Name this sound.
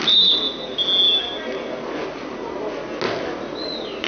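whistle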